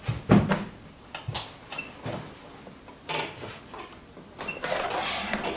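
Handling noises of a computer monitor being moved: a few scattered light knocks and clicks, then a longer rubbing scrape near the end.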